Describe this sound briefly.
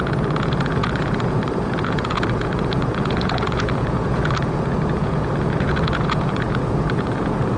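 Lorry cab noise while driving: a steady engine and road rumble, with a few short clicks and rattles scattered through it.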